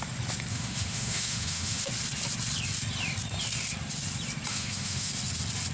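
A cleaver blade rubbing and scraping over a crinkly thin wrapper sheet on a wooden chopping board, with a few sharp ticks of the blade on the wood. A few faint short chirps come midway, and a steady low hum sits underneath.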